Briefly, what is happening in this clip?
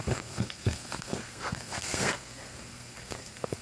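Irregular clicks, taps and rustles of a handheld camera being handled and moved about.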